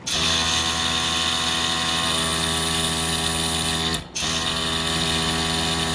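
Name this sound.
air compressor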